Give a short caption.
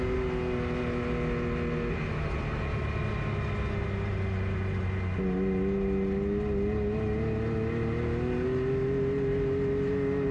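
A vehicle's engine and drivetrain running at a steady cruising speed with a steady pitched whine.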